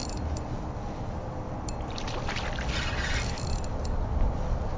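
Fast, high river water rushing steadily past a kayak, a continuous low rumble with a few faint light clicks about halfway through.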